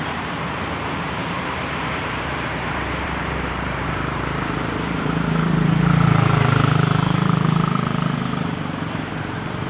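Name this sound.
vehicle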